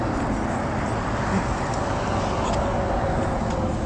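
Steady rush of wind on the microphone of a moving bicycle, mixed with road traffic noise from passing cars, with a faint falling tone in the second half.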